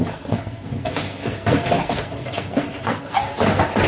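Irregular clicks and knocks of hard-boiled eggs being handled and set into a plastic egg container, with the plastic container rattling.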